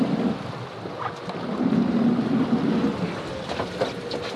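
Wind gusting on the microphone over water sloshing and splashing along the side of a moving fishing boat, swelling twice.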